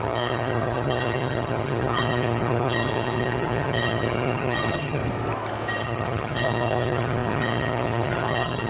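Amusement-park ride machinery with a steady low hum and a regular clacking a little more often than once a second, over crowd chatter.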